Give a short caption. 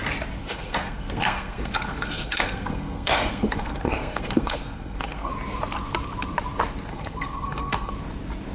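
Sony TPS-L2 Walkman cassette player being handled while a cassette is loaded into it.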